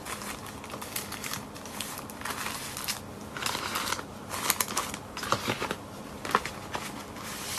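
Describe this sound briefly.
Paper being handled: memo pads and envelopes rustling and crinkling.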